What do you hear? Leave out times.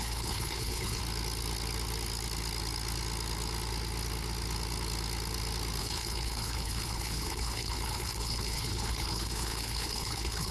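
De Havilland Mosquito's twin Rolls-Royce Merlin V12 engines idling steadily during a ground run.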